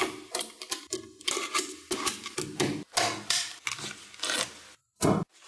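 Small magnetic balls clicking together as they are pressed into place: an irregular run of sharp clicks, about four a second, with a short pause near the end.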